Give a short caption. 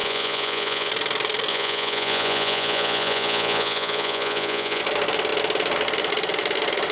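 Scroll saw blade reciprocating as it cuts through a wooden blank.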